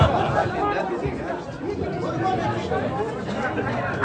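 Many overlapping voices of spectators chattering and calling out at once.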